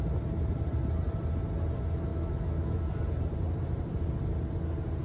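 Passenger river boat's engine running steadily under way: a loud low drone with a steady whine above it.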